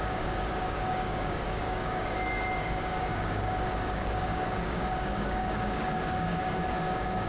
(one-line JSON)
{"title": "Kaunas, Kaunas, Lithuania - Train station waiting hall atmosphere", "date": "2021-02-26 19:00:00", "description": "Large reverberant waiting hall of Kaunas city train station. Recorded with ZOOM H5.", "latitude": "54.89", "longitude": "23.93", "altitude": "37", "timezone": "Europe/Vilnius"}